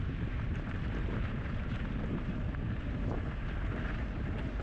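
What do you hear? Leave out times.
Steady wind buffeting the microphone of a handlebar-mounted camera on a bicycle ridden fast over a gravel road, over the crunch and rattle of knobby tyres on loose gravel.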